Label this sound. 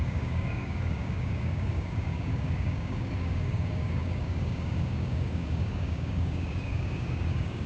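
traffic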